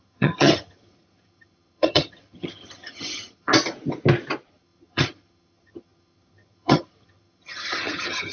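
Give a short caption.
Communion vessels and items handled on a wooden desk.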